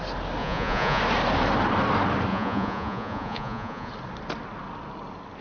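A car driving past on the road, its tyre and engine noise swelling to a peak about one and a half seconds in and then fading away.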